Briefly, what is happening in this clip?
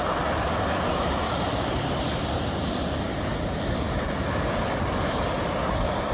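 Atlantic Ocean surf breaking and washing up a sandy beach: a steady, continuous rush of waves.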